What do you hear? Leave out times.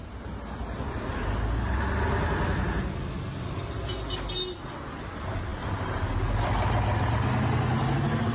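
Iveco TurboStar V8 diesel tractor unit with open exhaust pipes pulling away under hard acceleration.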